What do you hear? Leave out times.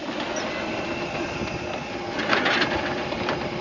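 Electric E-Z-GO golf cart driving over rough grass.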